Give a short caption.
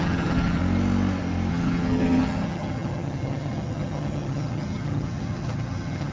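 Four-wheeler (ATV) engine running as the machine is ridden, picked up by a phone on board.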